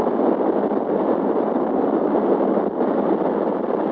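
Steady, loud engine noise heard from inside a military transport cabin, drowning out the voices of the people aboard.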